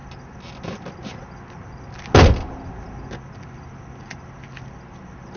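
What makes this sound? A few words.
car door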